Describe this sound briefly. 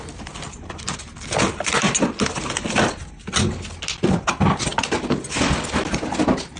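Loose pieces of a parquet wear layer being pried and scraped out by hand, with a run of irregular knocks, clicks and scraping.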